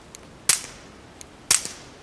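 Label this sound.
suppressed pistol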